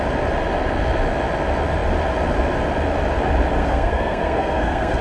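Steady mechanical hum with a constant whine over a low rumble and a rushing-air hiss.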